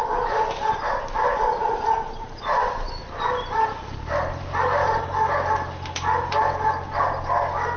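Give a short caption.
Dogs barking and yelping over and over, many short calls close together.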